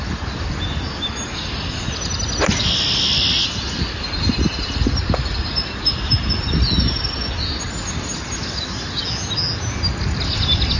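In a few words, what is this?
golf club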